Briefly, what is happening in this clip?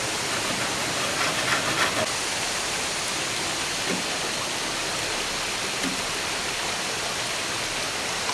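Steady rushing water of a waterfall.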